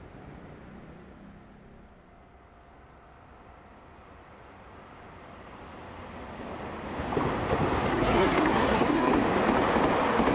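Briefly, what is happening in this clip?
Electric commuter train passing close by on overhead-wire track.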